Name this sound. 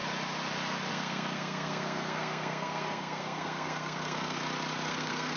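generator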